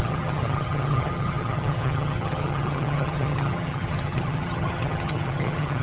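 Guinea pig eating recovery food from a feeding syringe: scattered small clicks of licking and chewing over a steady low hum.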